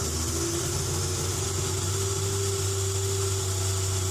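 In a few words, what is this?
rotary engine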